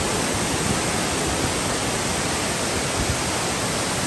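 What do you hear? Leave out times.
Rushing white water of Amicalola Falls and the creek cascading below it.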